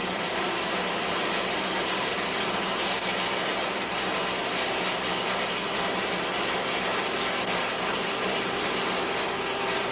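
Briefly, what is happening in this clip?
Industrial hammer mill and its plant machinery running empty, a loud steady mechanical noise with a constant hum.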